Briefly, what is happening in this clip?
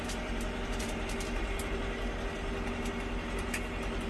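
John Deere 6420 tractor's diesel engine running under way in fourth gear.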